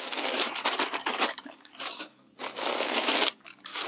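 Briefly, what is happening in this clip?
Rustling and crinkling from a full-grain leather tote bag being handled and shifted onto the shoulder.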